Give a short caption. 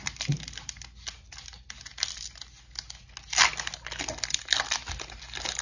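Foil wrapper of a Pokémon booster pack crinkling and tearing as it is opened.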